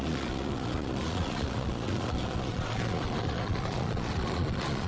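Skateboard wheels rolling over rough asphalt: a steady rumble and hiss.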